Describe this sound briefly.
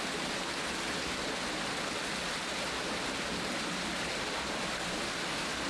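Water pouring and churning in a wooden tub in a steady, loud rush.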